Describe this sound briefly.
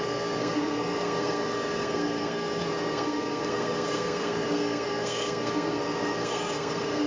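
Surface grinder running: a steady machine hum with a regular pulse, and flood coolant splashing while the wheel grinds hardened tool-steel cam followers.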